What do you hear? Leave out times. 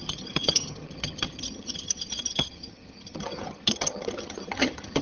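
Metal army dog tags on a ball chain clinking and jingling as they are handled.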